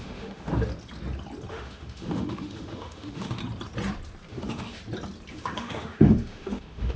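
Water draining out of a tank, running and splashing steadily, with a single louder thump about six and a half seconds in.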